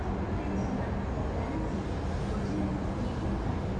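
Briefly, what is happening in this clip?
E5 series Shinkansen train pulling slowly into the platform: the steady noise of the running train, with a low, even hum underneath.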